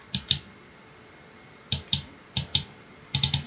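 Computer mouse clicks in quick pairs, three pairs spread through the first three seconds, then a fast run of about five clicks near the end.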